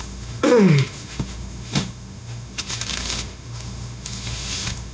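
Handling noises from an opened MacBook Air A1466 being tilted and shifted on a plastic-covered bench. A short, loud sound slides down in pitch under a second in, a sharp click follows about two seconds in, and then come two brief stretches of rustling, sliding noise.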